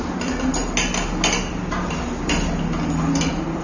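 About six light, irregular clicks and taps as a stainless steel pressure cooker, its lid and its handle are handled.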